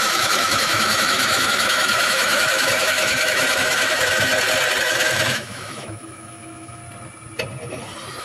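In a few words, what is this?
lathe drilling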